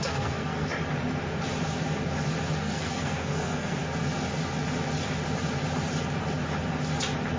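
Steady low mechanical hum in the room, with a few faint clicks.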